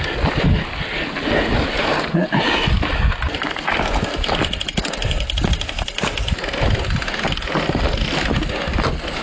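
Mountain bike ridden fast down rough dirt singletrack: the bike rattles and clatters over bumps and roots, with tyre noise and wind rumble on the microphone. A burst of rapid, even ticking from the bike comes about four and a half seconds in.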